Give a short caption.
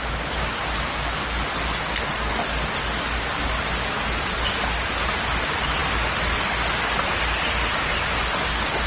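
Steady rushing noise of flowing stream water.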